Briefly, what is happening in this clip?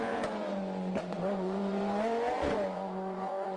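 Racing car engines revving hard on a hill-climb course, one car after another; the pitch climbs and drops repeatedly with gear changes and corners.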